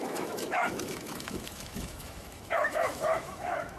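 A dog barking: one bark about a second in, then a quick run of about six barks near the end.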